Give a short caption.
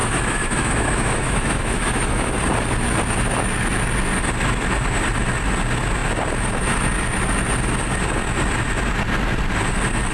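Cabin noise of a Suzuki New Carry pickup, laden with about 800 kg, running at full speed on the highway: a steady engine drone with road and wind noise, plus a thin high whine that wavers and briefly drops out a few times.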